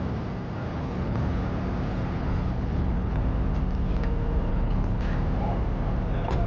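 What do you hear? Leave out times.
Mercedes-Benz S-Class sedan idling at the kerb with a steady low hum.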